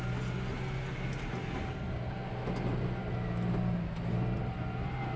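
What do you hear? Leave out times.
McCormick MC 130 tractor's diesel engine running steadily under load while pulling a disc harrow, heard from inside the cab.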